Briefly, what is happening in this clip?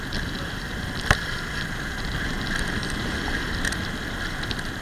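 Riding noise picked up by a camera on a motorbike moving slowly over brick-paved streets: a steady hiss and hum, with a few sharp knocks.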